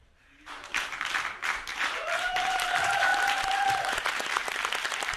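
A group of people applauding, starting suddenly about half a second in and going on steadily. A single voice holds one long call over the clapping midway through.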